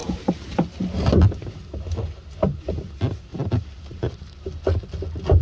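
Irregular metal knocks, clunks and scrapes as a heavy replacement starter motor is pushed and twisted by hand against the flange of a Nuffield three-cylinder engine, which it won't turn fully round into. The loudest knock comes about a second in.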